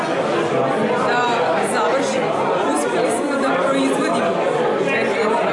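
Speech over background chatter from other people in a large room.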